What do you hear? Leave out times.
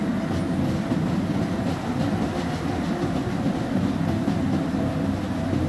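Truck engine running and the cab rattling while driving, heard from inside the cab.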